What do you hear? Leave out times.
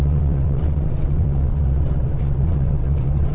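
Semi truck heard from inside the cab while driving at road speed: a steady low drone of engine and road noise, even throughout.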